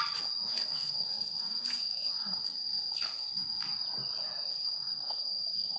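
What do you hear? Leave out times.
Insects droning: one steady, high-pitched continuous tone.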